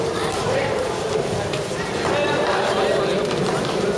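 Indistinct voices of players and spectators talking and calling out at an outdoor handball court, growing louder about halfway through.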